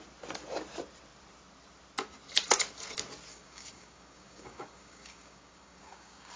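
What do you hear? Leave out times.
Handling of a plastic bento box shaped like a freight container: a series of light plastic clicks and taps.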